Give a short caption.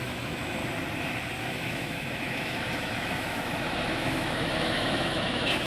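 A vehicle engine running steadily under road noise, growing a little louder.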